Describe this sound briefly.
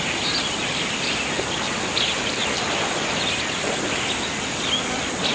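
Outdoor wildlife ambience: many short bird calls over a steady background hiss.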